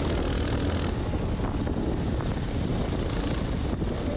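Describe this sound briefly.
Motorcycle engine running while riding, with a heavy rush of wind on the microphone.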